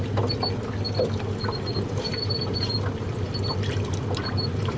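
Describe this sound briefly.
A boat engine runs at a low, steady idle for slow trolling, with water sloshing at the hull.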